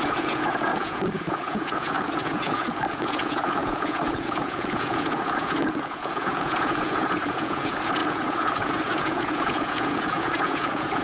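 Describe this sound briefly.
Steady rush of wind and water on a Santana 525 sailboat under way under sail, heard through a boat-mounted action camera.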